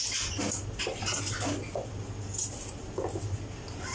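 Vegetable peeler scraping skin off an eggplant in short, irregular strokes, over a faint low hum.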